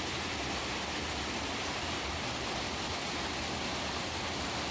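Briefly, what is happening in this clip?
Waterfall in a mountain stream, rushing steadily, the water running high after rain.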